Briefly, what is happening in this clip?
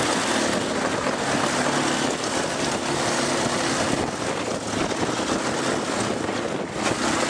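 ATV engine running steadily under a heavy rush of wind on the microphone.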